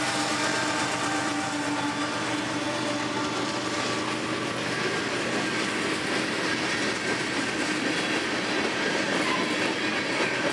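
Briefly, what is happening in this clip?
CSX freight train rolling past, its freight cars' steel wheels clattering over the rail joints with a steady rumble.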